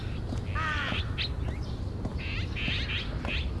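A crow caws once, about a second in, over faint outdoor background sound.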